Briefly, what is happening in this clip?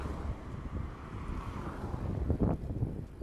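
Wind buffeting the microphone of a handlebar-mounted camera on a moving bicycle, a steady low rumble.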